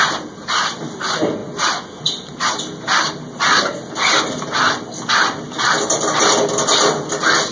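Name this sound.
scrubbing mitt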